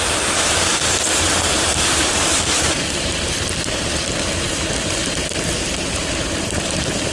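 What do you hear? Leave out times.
Charcoal fire crackling and popping under a grill of hard clams.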